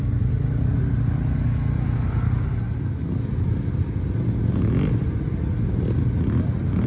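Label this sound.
UTV engine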